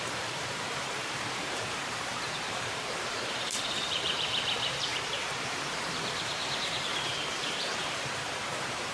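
Steady outdoor background hiss, with a small bird singing a high, rapid trill twice near the middle, the first one starting with a sharp click.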